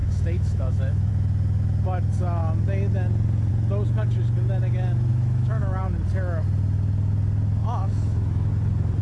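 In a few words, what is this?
motorcycle engine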